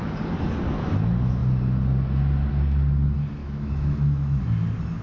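A motor vehicle's engine running close by: a low steady hum that shifts pitch slightly a couple of times.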